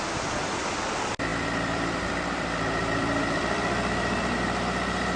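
A steady rush of wind and surf. After a cut about a second in, a wheel loader's diesel engine is heard running steadily.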